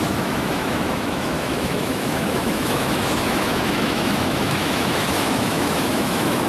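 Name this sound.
sea waves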